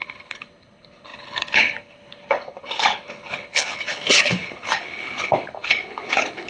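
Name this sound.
dog chewing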